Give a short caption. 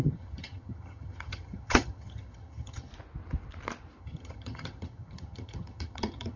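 Crinkling and rustling of tape-covered paper doll squishies and glossy paper clothing cutouts being handled and peeled off their backing sheet.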